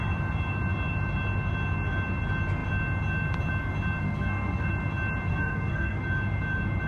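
Double-stack intermodal well cars of a freight train rolling past: a steady low rumble of steel wheels on rail, with a thin, steady high-pitched ringing over it.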